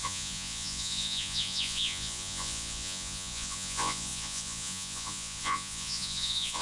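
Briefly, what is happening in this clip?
Chopped dried apricots, butter and cinnamon sticks sizzling in a nonstick frying pan while a spoon stirs them, clicking now and then against the pan.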